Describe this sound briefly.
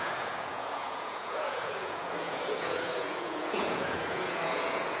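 Several electric RC off-road cars racing together, their motors whining up and down in pitch as they accelerate and brake, over a haze of tyre and drivetrain noise.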